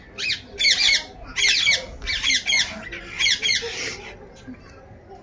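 Ringneck parakeets giving a harsh, rapid chatter of calls in about six bursts that stop about four seconds in, during beak-to-beak courtship feeding between a male Alexandrine parakeet and a female yellow Indian ringneck.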